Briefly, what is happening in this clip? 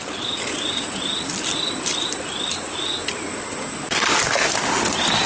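Hands rustling through bamboo foliage, with sharp snaps and cracks as bamboo shoots are broken off and peeled.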